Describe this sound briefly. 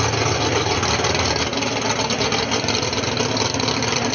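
Drag-race Ford Thunderbird's engine running steadily at idle.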